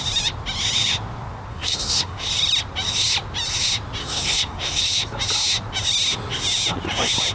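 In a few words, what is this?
fox call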